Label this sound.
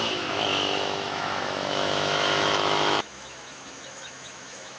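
vehicle engine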